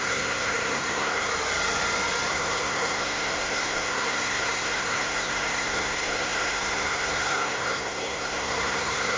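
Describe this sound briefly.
Handheld hairdryer running continuously, a steady rush of air with a faint constant whine, blowing fluid acrylic paint across a canvas; the rush swells and eases a little as the dryer is moved about.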